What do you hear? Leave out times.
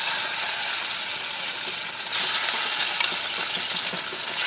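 Egg-coated beefloaf frying in oil in a pan: a steady sizzle with scattered clicks and scrapes of a utensil against the pan.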